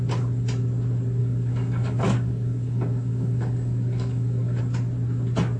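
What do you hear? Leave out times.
Epson WorkForce WF-7720 inkjet printer running its initial ink charge.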